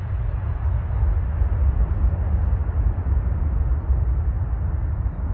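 Boeing 747's four jet engines at high thrust as it lifts off and climbs away in a go-around, a steady loud rumble with heavy low end. The sound cuts off abruptly near the end.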